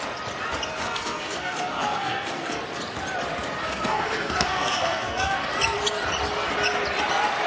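Basketball dribbled on a hardwood court over the steady murmur and voices of an arena crowd.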